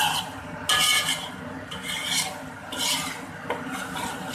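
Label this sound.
stirring wok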